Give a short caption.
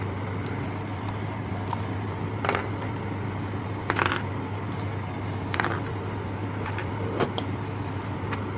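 Small plastic miniature balloons being set down one at a time on a hard tabletop.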